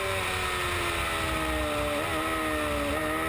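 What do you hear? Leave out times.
Honda CBR600RR's inline-four engine running hard on track. The revs climb and fall with the throttle, and the pitch steps sharply at gear changes several times. Steady wind rush runs underneath from the bike's speed.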